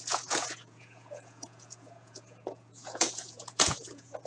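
Scattered rustling and crinkling of a hockey card blaster box's packaging being handled and opened, in short scratchy bursts with a faint steady hum underneath.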